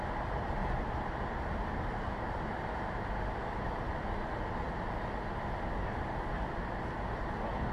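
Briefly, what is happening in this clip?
Steady road noise of a car driving through a road tunnel, heard from inside the cabin: a low tyre and engine rumble.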